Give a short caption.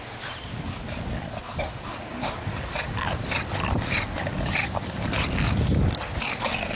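English bulldogs rolling and wriggling on their backs in dry grass: a run of short rustles and scrapes, with small noises from the dogs and a few dull thumps.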